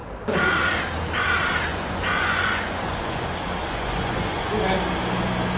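A crow cawing three times in quick succession, each caw about half a second long. From about four and a half seconds in, the low drone of a diesel multiple unit's engine comes in as it runs into the platform.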